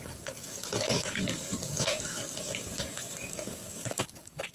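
Pork fat burning over hot embers as skewered pork roasts: a soft sizzling hiss with irregular sharp crackles and pops from the fat flaring in the flames.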